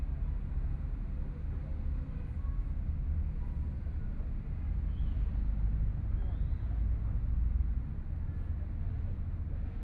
慈濟醫院, Hualien City - Outside the hospital
Outside the hospital, Birds sound, Traffic Sound, Environmental sounds
Please turn up the volume
Binaural recordings, Zoom H4n+ Soundman OKM II